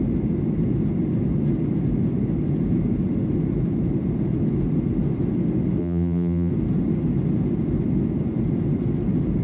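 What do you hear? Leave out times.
Cabin noise inside a Boeing 737-800 during its climb after takeoff: the CFM56 jet engines and rushing air make a steady, low rumble that does not change.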